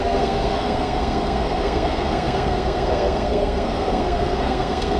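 Steady rush of airflow over the canopy and fuselage of a Grob 103 glider in free flight, heard from inside the cockpit, with a low rumble under it.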